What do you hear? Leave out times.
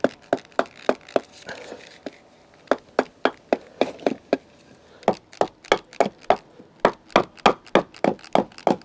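A blade chopping into a wooden kuksa blank while roughing it into shape.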